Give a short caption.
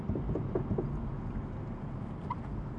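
Steady low traffic hum heard from inside a parked car.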